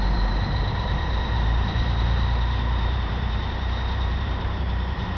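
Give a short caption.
Diesel engine of a 1984 Peterbilt 362 cabover truck running under way at low speed, with a steady high whine over the engine note.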